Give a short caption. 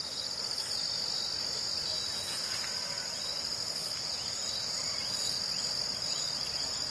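Field insect chorus: a steady, high-pitched trilling that runs without a break.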